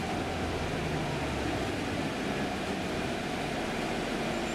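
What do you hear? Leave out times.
Cabin ride noise of a 2011 Orion VII hybrid city bus under way.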